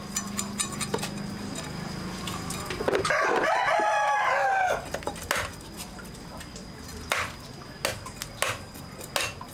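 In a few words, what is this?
rooster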